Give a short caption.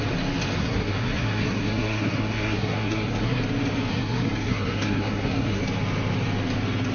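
Massey Ferguson 8280 Xtra tractor's diesel engine running steadily at about 2000 rpm under field load, heard from inside the cab as an even drone. Faint clicks and rattles sound now and then.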